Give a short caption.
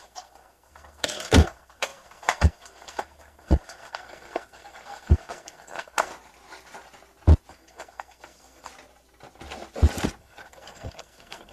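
Cardboard and plastic toy packaging rustling and crinkling, with sharp clicks and knocks, as a doll is worked free of its box.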